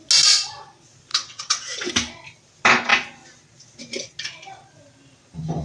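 Metal spoon clanking and clinking against a stainless steel cooking pot: a string of separate knocks, the loudest about half a second in.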